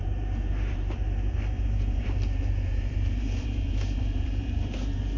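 A steady low rumble, with a few faint short clicks or knocks over it.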